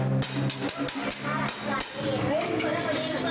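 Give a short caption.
Small hand hammer beating a stainless steel sheet against a steel bar stake, shaping a milk-can part.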